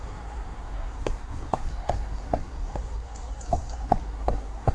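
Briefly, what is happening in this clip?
Outdoor ambience.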